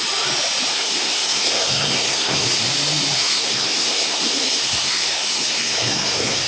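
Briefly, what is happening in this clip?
Steady high-pitched hiss of outdoor background noise, even throughout with no distinct events.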